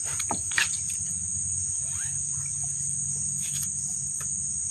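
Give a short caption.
Steady high-pitched chorus of insects in flooded rainforest, unbroken throughout. A few short knocks cut in.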